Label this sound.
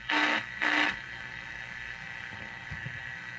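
amplifier speaker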